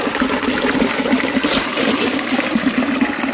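Water pouring steadily from a pond filter box's outlet and splashing into the pond below.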